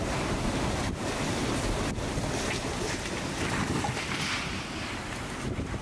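Category 4 hurricane eyewall winds blowing hard and steadily, with heavy wind buffeting on the microphone. The level eases a little near the end.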